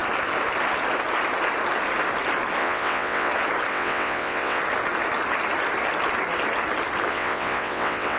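Audience applauding steadily, the clapping dying away near the end.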